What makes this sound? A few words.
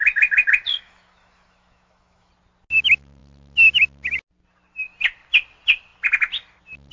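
bird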